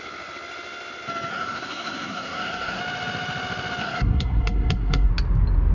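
An electric drill motor running with a steady whine, its pitch stepping up or down twice. About three and a half seconds in, it gives way to a heavy low rumble with sharp knocks, about four a second.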